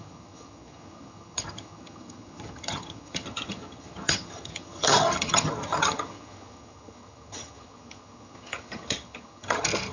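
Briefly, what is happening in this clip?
K'nex plastic pieces clicking and tapping as wheels are fitted onto a model car, in scattered single clicks.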